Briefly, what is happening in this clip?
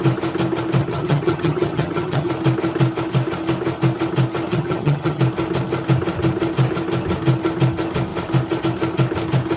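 Portable single-needle computerized embroidery machine stitching out a design at a steady pace: a fast, even clatter of needle strokes over a steady motor hum. It is a test stitch-out after repair of a bobbin case that kept jumping.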